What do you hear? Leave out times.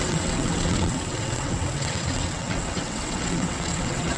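Class 31 diesel-electric locomotive's English Electric 12SVT engine running steadily as the train moves, with a steady high whistle over the engine's low rumble and the clatter of the train under way.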